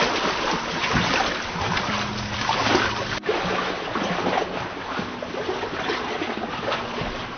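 Small waves lapping and sloshing against a rough rock shoreline, with many small splashes and trickles. The sound drops out sharply for an instant about three and a half seconds in.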